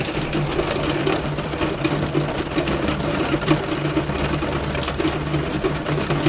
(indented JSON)
{
  "title": "une maison, Trégastel, France - Hail, rain on a velux window [Tregastel]",
  "date": "2019-04-22 15:27:00",
  "description": "Grêle tombant sur le velux de la salle de bain.\nHail falling on the velux window of the bathroom.\nApril 2019.",
  "latitude": "48.81",
  "longitude": "-3.50",
  "altitude": "49",
  "timezone": "Europe/Paris"
}